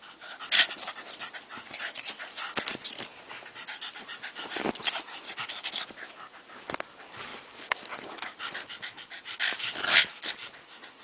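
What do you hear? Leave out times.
Spaniel play-fighting with a hand puppet, panting and wheezing as it bites and wrestles it, with irregular sharp scuffling sounds throughout.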